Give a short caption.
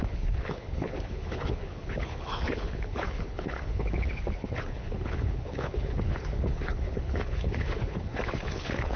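Footsteps of a person walking down a grassy dirt path, irregular steps over a steady low rumble.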